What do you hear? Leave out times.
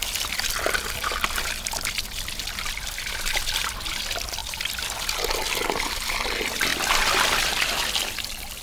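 A thin stream of water pouring steadily from a stone spring's spout, splashing onto the ground and into a plastic basin where raw beef tongues are being rinsed and rubbed by hand.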